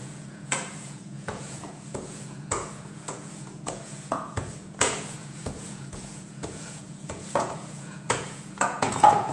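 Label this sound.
rolling pin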